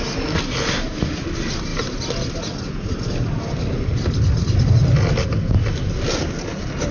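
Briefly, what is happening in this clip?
RC rock crawler working slowly down a rock ledge: faint scraping, rubbing and clicking of tyres and chassis on the stone.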